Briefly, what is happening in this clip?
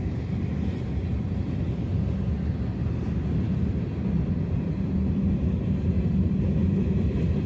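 Freight train passing close by: diesel locomotive engine and the heavy rumble and clatter of boxcar wheels on the rails.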